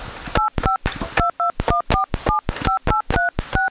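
Push-button telephone keypad sounding its touch-tone beeps as the number keys are pressed: about eleven short two-note beeps in quick, uneven succession, each with a key click, faint.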